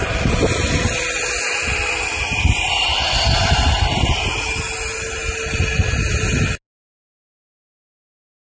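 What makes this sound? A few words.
wind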